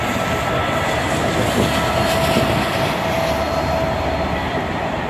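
Train of the steam locomotive 60163 Tornado and a diesel locomotive hauling coaches, passing slowly: a steady rumble of wheels on rails with a steady engine drone and a thin steady whine.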